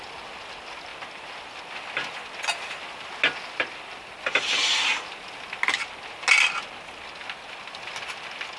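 Sharp knocks and clicks of a small plastic tub being handled, its lid opened and set down on a wooden table, with a short rustle in the middle, over a steady background hiss.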